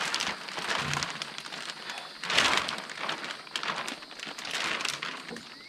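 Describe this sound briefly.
Thin plastic vapor-barrier sheeting crinkling and rustling as it is unrolled and pressed up against wall framing, in uneven swells with many small crackles.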